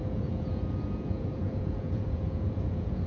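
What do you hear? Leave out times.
Low, steady rumble of a Boeing 787 airliner's jet engines on final approach, still some distance off, with a thin steady hum above it.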